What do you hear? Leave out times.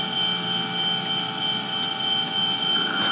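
Celestron CGX equatorial mount's drive motors slewing the telescope to a new target: a steady mechanical whir.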